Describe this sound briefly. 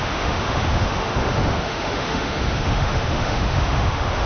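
Sea surf breaking on rocks with wind buffeting the microphone, a steady rushing noise with a heavy low rumble.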